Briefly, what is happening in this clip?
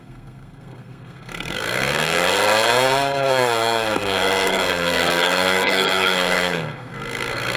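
Demolition derby car's engine, heard close through an open vertical exhaust stack on the hood, revving up and down in repeated surges as the car is driven hard around the arena.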